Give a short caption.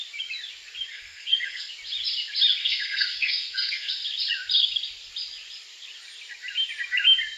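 Several wild songbirds chirping and singing at once in a dense, overlapping chorus.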